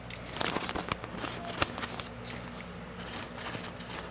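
Utility knife slicing through the kraft-paper facing of fiberglass batt insulation, with the paper crackling and rustling as it is cut and pulled. A string of short, irregular scratchy strokes.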